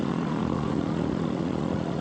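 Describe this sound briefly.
Motorcycle engine running as the bike is ridden, heard from the rider's seat.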